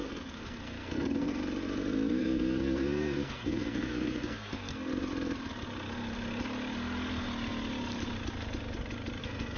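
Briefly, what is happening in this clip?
Dirt bike engine being ridden on rough trail.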